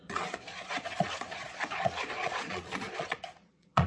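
Wooden spoon stirring seasoned buttermilk in a plastic mixing bowl, an uneven rubbing and scraping against the bowl with small ticks. The stirring stops about three and a half seconds in, and a sharp knock follows near the end.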